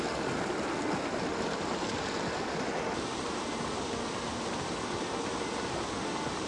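Steady rush of creek water tumbling over a small waterfall and through rapids. The hiss thins slightly about three seconds in.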